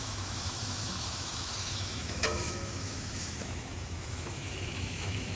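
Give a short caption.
Jerk-seasoned bacon sizzling on a hot steel griddle plate over an open flame.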